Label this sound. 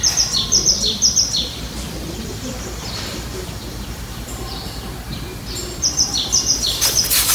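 bird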